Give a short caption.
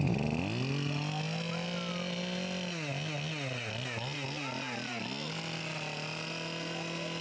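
Gas-powered Stihl Farm Boss two-stroke chainsaw pull-started: a few loud uneven bursts as the cord is pulled.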